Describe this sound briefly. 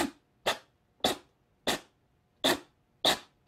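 A domestic cat sneezing repeatedly: about a dozen short, sharp sneezes in quick succession.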